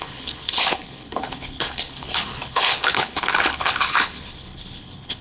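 Plastic blister pack crackling and its cardboard backing tearing as it is pulled open by hand, in bursts with a pause, going quiet near the end.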